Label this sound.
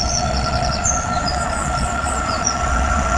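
train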